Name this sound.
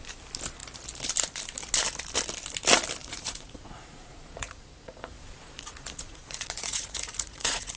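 card pack wrapper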